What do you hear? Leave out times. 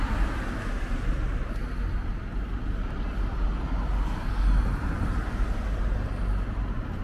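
City road traffic: a steady low rumble with the tyre noise of passing cars.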